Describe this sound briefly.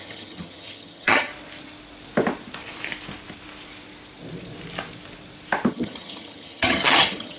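Kitchen knife cutting through a large ball of soft brioche dough on a countertop, with scattered short knocks and scrapes of the blade and dough against the counter.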